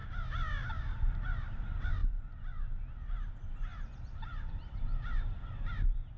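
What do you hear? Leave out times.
Many birds calling continuously, short calls overlapping one another.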